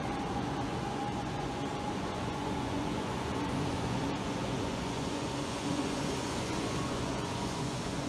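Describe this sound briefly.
E4 series double-deck Shinkansen pulling out of the platform.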